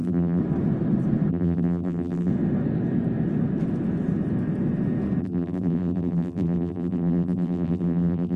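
Jet airliner's engines and airflow during the climb after takeoff: a steady, deep rushing noise with faint steady high tones above it.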